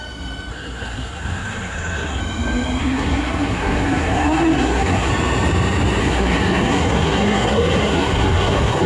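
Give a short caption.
Electric multiple-unit train pulling away and accelerating. Its traction motors whine in several tones that rise steadily in pitch, over a rumble that grows louder as the train passes close.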